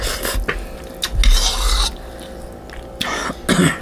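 A person coughing and clearing their throat at a table, the loudest burst about one and a half seconds in, with light clinks of a spoon and dishes from eating.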